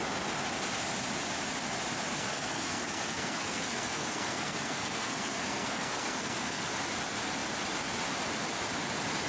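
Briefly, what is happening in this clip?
Rhine Falls, a large river waterfall, rushing: a loud, steady wash of white-water noise.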